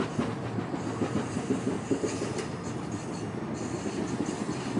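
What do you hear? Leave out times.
NJ Transit commuter train rolling past on the rails.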